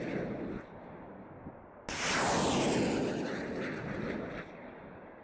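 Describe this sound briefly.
Damba self-propelled rocket launcher firing: the roar of one launch dies away.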